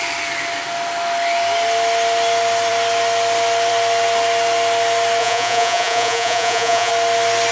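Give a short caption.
A few faint scrapes of a utility knife cutting frayed binding off a willow cricket bat.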